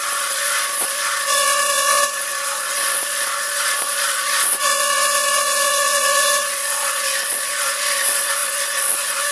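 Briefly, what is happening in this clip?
Belt grinder running steadily while the steel axe head is pressed against the belt.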